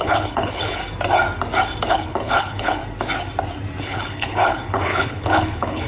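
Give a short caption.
A wooden spatula stirs dry chana dal and urad dal around a nonstick pan, scraping the pan's surface and rattling the loose grains in irregular strokes with sharp clicks. The lentils are being roasted dry, without oil. A steady low hum runs underneath.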